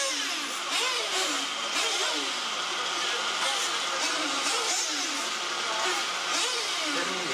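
Brushless electric RC off-road buggies racing on a dirt track: a dense whirring haze of motors and tyres, under a race commentator's voice.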